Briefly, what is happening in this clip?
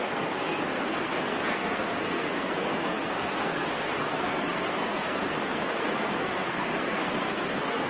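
Rushing water of a rocky mountain stream and waterfall: a steady, even rush of white water pouring over boulders, unchanging throughout.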